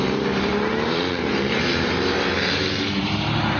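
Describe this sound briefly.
100cc flat track racing motorcycles revving hard, their engine pitch rising and falling as the throttles open and close.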